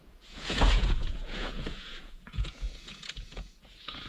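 A run of irregular knocks and rustles from things being handled, the loudest a dull thud about a second in.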